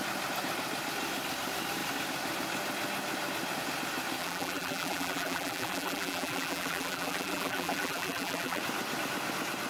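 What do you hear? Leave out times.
Heavy diesel engines running steadily: a CAT 320D excavator and the Hino truck it is loaded onto. The excavator shifts its weight on the trailer, letting the truck's lifted front wheels settle back onto the road.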